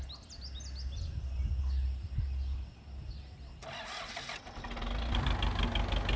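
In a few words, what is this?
tractor engine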